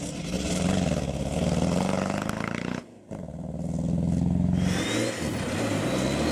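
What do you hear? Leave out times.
Rally-raid 4x4 cars driven hard on gravel, one after another. Their engines rev up and drop back through gear changes as they accelerate past, with loose gravel spraying from the tyres.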